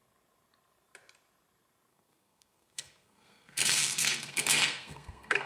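Polished tumbled stones clattering against one another as a hand rummages through a pile of them: a few faint clicks, then a dense rattle of many small clicks lasting about a second and a half, and a shorter one near the end.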